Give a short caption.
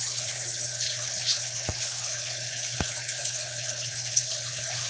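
Frigidaire 1-18 top-loading washer in its rinse: water spraying and splashing steadily onto the load in the tub, a constant hiss over a steady low hum from the running machine.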